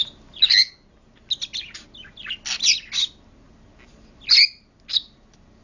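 Parakeet and cockatiel squabbling: a string of short, sharp, high chirps and squawks, coming in quick runs with brief pauses between them.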